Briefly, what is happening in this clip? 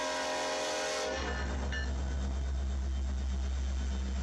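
BNSF freight train passing close by: diesel locomotives rumble.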